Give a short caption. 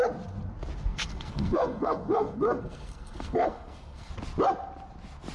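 A German Shepherd-type guard dog behind a fence barking at a passing dog, guarding its yard. About a dozen barks.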